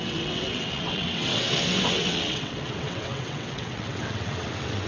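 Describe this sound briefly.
Running water pouring and splashing onto drum-brake shoes as they are scrubbed by hand in a basin.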